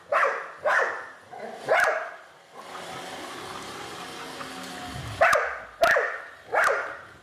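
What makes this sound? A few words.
dog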